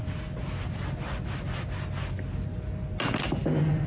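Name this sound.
shoe polishing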